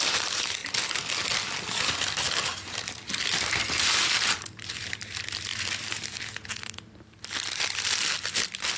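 Paper burger wrapper crinkling and rustling as it is unwrapped by hand, in uneven bursts. It is loudest about four seconds in, with a brief pause a little after seven seconds.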